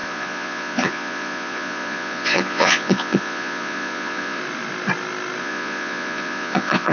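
Computer mouse clicks: a scattered handful of short sharp clicks, a cluster of them around the middle and a quick run of three near the end, over a steady electrical hum.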